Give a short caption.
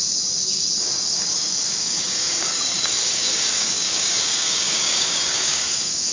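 Steady high-pitched drone of a chorus of insects, with a few faint short chirps now and then.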